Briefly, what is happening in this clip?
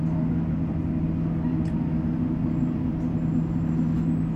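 Caio Millenium BRT trolleybus on a Scania K270UB chassis standing still, giving off a steady low hum.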